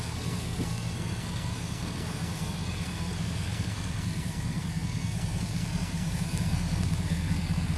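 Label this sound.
diesel engine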